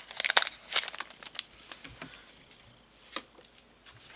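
Foil Pokémon booster pack wrapper crinkling as it is handled and the cards are pulled out. It is strongest in the first second and a half, then dies down to a few soft clicks.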